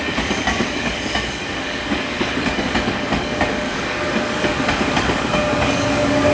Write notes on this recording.
Beside the railway, Train traveling through, Sony Hi-MD MZ-RH1, Rode NT4